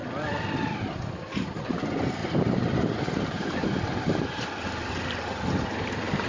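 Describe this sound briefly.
Motorcycle running while riding over a bumpy dirt forest trail, giving an uneven, steady rumble.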